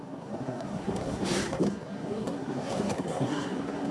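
A 23Zero Armadillo A3 hardshell roof top tent being lifted open, its fabric rustling and a few light clicks from the shell, under a loud rush of wind on the microphone that swells over the first second or so and then holds steady.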